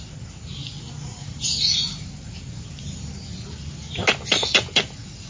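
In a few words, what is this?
rooster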